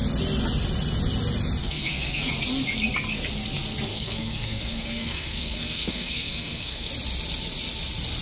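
Chicken pieces deep-frying in a pan of hot oil, a steady sizzling hiss, with a faint tap or two of a slotted spoon as the fried pieces are lifted out.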